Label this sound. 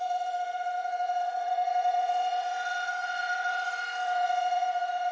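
tornado siren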